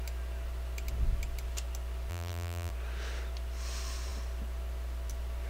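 A few faint computer mouse clicks as mesh faces are selected, over a steady low electrical hum, with a soft breath about three to four seconds in.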